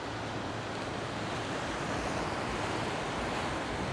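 Ocean surf washing against rocky shoreline, a steady rush that swells a little toward the middle.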